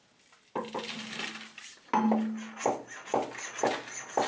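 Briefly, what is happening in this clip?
Steel press tooling being handled and set down on the steel bed of a hydraulic press.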